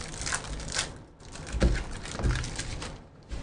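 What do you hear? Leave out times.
Trading-card pack wrappers being torn open and crinkled by hand, in irregular bursts of crackling with a few short pauses.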